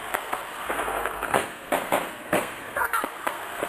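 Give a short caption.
Consumer fireworks hissing as they spray sparks.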